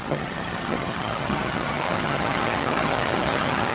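Steady rain heard from inside the house, a soft even hiss with a few faint taps.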